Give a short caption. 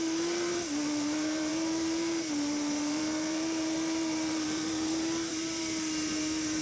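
Harris Yamaha racing motorcycle engine at racing revs, heard from on board. The note dips as the bike slows for corners and climbs again as it accelerates, with brief steps at gear changes, over a steady rush of wind on the microphone.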